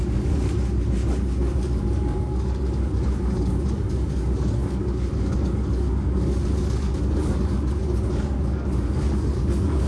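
Brookville Liberty electric streetcar running at a steady speed, heard from inside the car: a loud, even low rumble.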